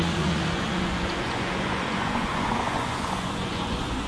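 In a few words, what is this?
SUV engine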